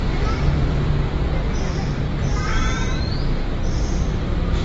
龍生公園, Da'an District - Birds and the Park
In the park, children, Bird calls, Very hot weather